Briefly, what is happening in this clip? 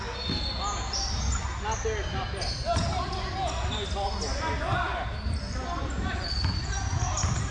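Basketball game sounds on a hardwood gym court: a ball being dribbled with repeated bounces, sneakers squeaking on the floor, and indistinct voices of players and spectators calling out, all ringing in a large gym.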